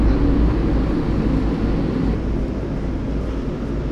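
A steady low rumble with a hiss over it, easing off slightly as it goes.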